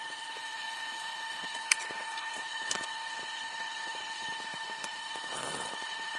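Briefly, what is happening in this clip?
Scattered light clicks and taps of a hand tool on metal as a motorcycle exhaust muffler and its clamp and screws are fitted.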